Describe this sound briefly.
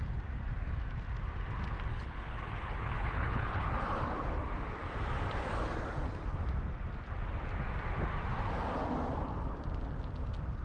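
Wind rumbling steadily on the bicycle-mounted camera's microphone while riding, with road traffic passing alongside.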